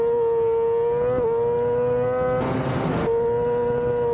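Yamaha YZF-R6's inline-four engine at high revs on a straight, a steady high-pitched note that creeps slowly upward, heard from a camera mounted on the bike's front. A short burst of rushing noise cuts in about two and a half seconds in.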